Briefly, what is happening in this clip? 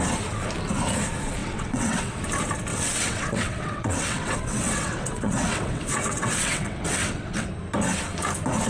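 Peanuts and coarse salt rattling and scraping in a karahi as they are stirred and tossed with a wire-mesh skimmer, in irregular strokes. The peanuts are being dry-roasted in hot salt.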